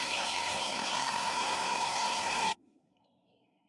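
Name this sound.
air pump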